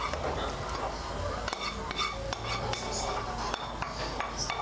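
Spoon scraping and knocking against a frying pan as thick tomato sauce is pushed out of it into a pot of meat, with many short irregular clinks.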